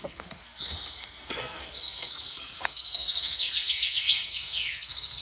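Songbirds singing, with a fast high trill of rapidly repeated notes starting about two seconds in and carrying on; a few faint clicks.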